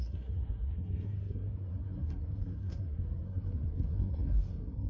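Road noise inside a car's cabin as it pulls away from a toll gate onto the highway: a steady low rumble of engine and tyres. Two short high beeps at the very start, and a couple of sharp clicks a few seconds in.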